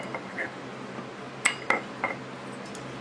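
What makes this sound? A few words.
hammer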